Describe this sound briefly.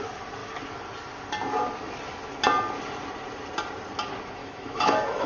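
A steel ladle stirring and scraping chicken masala in a metal cooking pot, with clinks against the pot's side, over a steady sizzle of frying. The masala is being fried down (bhuna) with a splash of water so it does not catch on the bottom.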